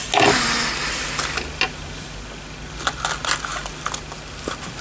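Small crafting handling noises: one sharp click with a short rustling tail a moment in, then faint paper rustles and light taps as hands handle a liquid glue bottle and a small cardstock box while gluing a paper butterfly onto it.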